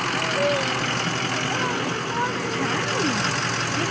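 School bus engine idling steadily, with faint voices over it.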